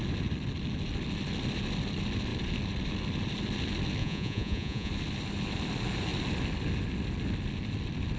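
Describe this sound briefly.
Gyrocopter in flight: its engine and pusher propeller run at a steady drone, mixed with a rush of air around the open cockpit.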